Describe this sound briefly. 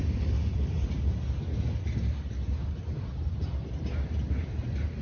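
Freight train of flatcars loaded with steel coils rolling past close by: a steady low rumble of wheels on rail.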